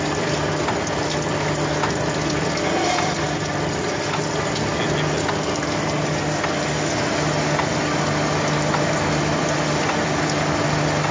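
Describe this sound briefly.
Bevel gear generating machine cutting the teeth of a steel straight bevel gear: a steady, even mechanical running with a constant low hum and a dense, rapid clatter of the cutting tools. Cutting oil pouring over the work adds a liquid splashing.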